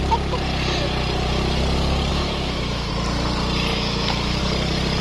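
Motorcycle engine running steadily under way, a constant low drone.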